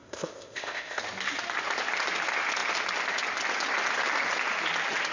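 The orchestra's last low note fading away, then the audience breaking into applause under half a second in and building to steady clapping.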